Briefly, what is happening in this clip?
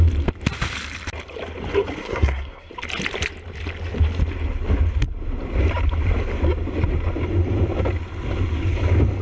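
Rushing wave water and spray against a camera on the nose of a surfboard while it rides a wave.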